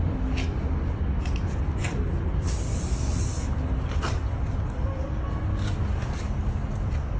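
A spray can hisses once for about a second, about three seconds in, during hair and makeup touch-ups. Under it run a steady low rumble and a few faint clicks.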